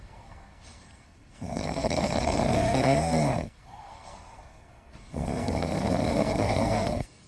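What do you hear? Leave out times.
Snoring in slow, regular breaths.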